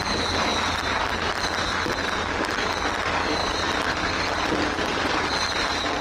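Fishing-boat engines running with a steady low hum under a dense, loud wash of noise, with a thin crackle of firecrackers throughout.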